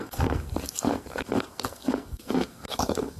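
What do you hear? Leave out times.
Close-miked biting and chewing of wet chalk chunks coated in a brown paste: a dense run of crunches and crackling clicks.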